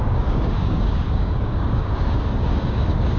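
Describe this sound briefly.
A car driving at a steady speed: continuous tyre and wind noise with a low rumble, without distinct events.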